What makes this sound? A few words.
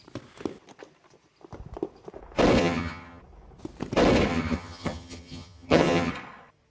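gunshot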